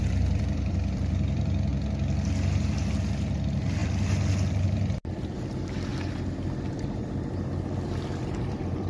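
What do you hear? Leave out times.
Passing passenger boat engines running with a steady low drone over the wash of water and wind on the microphone.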